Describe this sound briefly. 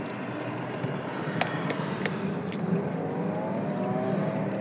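Small sharp clicks and taps of plastic parts of an OO-gauge model locomotive being handled during decoder fitting: about six in all.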